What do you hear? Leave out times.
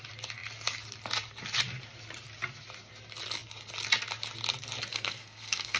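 Chunks of oven-baked cornstarch being crunched: a run of irregular, crisp crackles with sharp snaps scattered through it.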